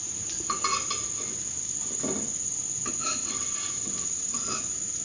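Soybean cutlets frying in oil in a nonstick kadhai while a metal spoon scrapes and knocks against the pan, turning them over. A steady high-pitched whine runs underneath.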